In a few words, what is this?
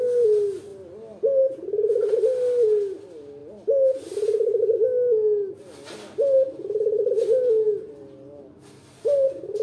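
dove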